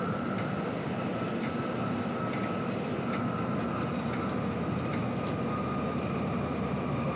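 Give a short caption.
Interior running noise of an N700-series Tokaido Shinkansen at speed, heard inside the passenger car by the window: a steady rumble and rush with a thin, steady whine.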